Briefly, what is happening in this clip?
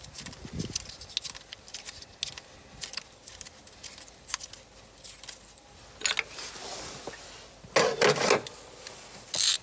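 Hand tools clinking on metal in an engine bay: a spark plug socket on an extension knocking in the plug well and a ratchet being fitted and turned. It comes as scattered clicks and taps.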